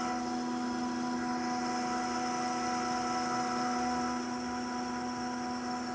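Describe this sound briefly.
Metal lathe running, its drive giving a steady whine of several fixed tones, while a turning tool cuts the face of a metal part.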